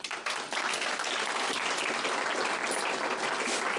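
Audience applauding, starting suddenly and continuing steadily.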